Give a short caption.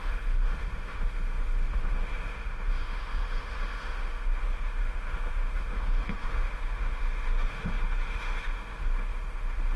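River water rushing and splashing around a whitewater kayak as it is paddled downstream.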